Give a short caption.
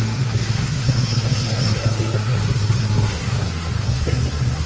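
A motor vehicle engine running steadily nearby, heard as a continuous low rumble.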